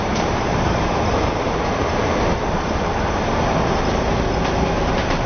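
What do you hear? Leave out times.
Interior noise of a Volvo B12M articulated bus under way: a constant low drone from the diesel drivetrain and road, with rattles from the body.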